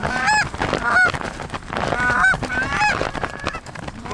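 Goose calls blown by hunters: a string of loud honks and clucks, about one every half second, each note rising and breaking sharply, imitating Canada geese to turn a flock back toward the decoys.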